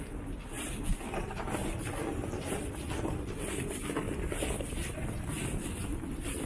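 Footsteps on brick paving at a steady walking pace, about two steps a second, over a steady rumble of street traffic. A short thump about a second in.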